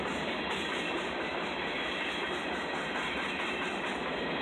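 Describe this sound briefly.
Diesel freight locomotive's air horn sounding for a grade crossing.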